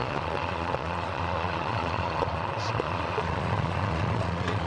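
An open military jeep's engine running low and steady as it tows a small field gun, growing stronger about halfway in, over steady outdoor background noise.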